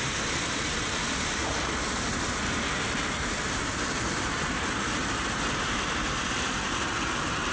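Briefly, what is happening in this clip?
Cocktail Party ground fountain firework burning, spraying sparks with a steady hiss.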